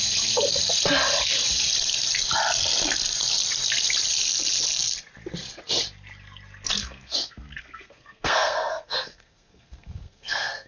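A water tap running steadily, then shut off abruptly about five and a half seconds in, followed by a string of about six harsh retching and coughing noises from a person.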